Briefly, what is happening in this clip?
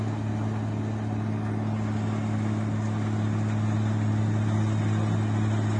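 Combine harvester's engine running at a steady speed, a constant low drone, with the rattle of the machine working as it cuts rice.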